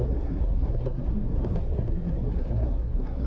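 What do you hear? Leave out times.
Shonan Monorail 5000-series suspended monorail car running at speed, heard from inside at the front of the car: a steady low rumble from the rubber-tyred bogies running in the overhead track beam, with scattered light clicks and rattles.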